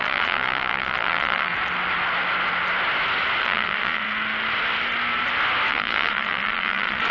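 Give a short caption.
VW Golf Mk1 race car's four-cylinder engine running hard, heard from inside the cabin under loud wind and road noise.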